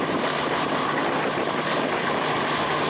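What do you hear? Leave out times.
Shibaura tractor's engine running steadily under load while its rotary levee-building attachment churns and throws wet paddy mud.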